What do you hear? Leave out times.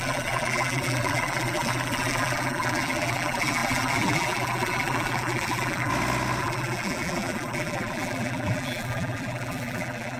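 Zetor 6211 tractor's four-cylinder diesel engine running steadily while it pulls a spreader broadcasting lime.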